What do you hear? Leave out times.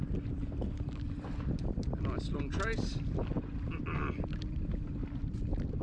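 Wind buffeting the microphone on a small inflatable boat at sea: a dense, steady low rumble with a constant low hum underneath. Scattered small clicks and knocks come from fishing tackle being handled.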